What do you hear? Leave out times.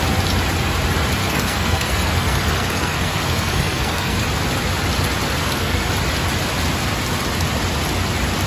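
Torrential rain pouring down in a steady, dense hiss.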